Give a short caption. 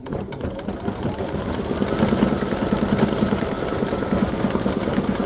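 Baby Lock Visionary embroidery machine stitching small dots of a design.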